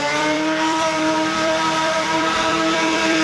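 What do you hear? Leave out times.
Yamaha R6 inline-four motorcycle engine running at high revs in a homemade open-wheel racing car, its pitch rising and dipping under hard driving.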